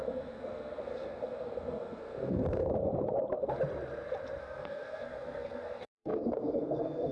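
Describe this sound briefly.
Underwater bubbling and gurgling of air rising from scuba gear over a steady hum.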